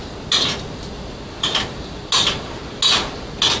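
A spoon scraping and clinking against a ceramic plate while thick, loaded oatmeal is stirred: about five short, irregular clatters.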